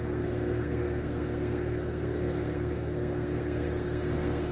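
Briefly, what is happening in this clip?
Steady low mechanical hum of a running motor or fan unit, unchanging throughout, with a couple of faint knocks.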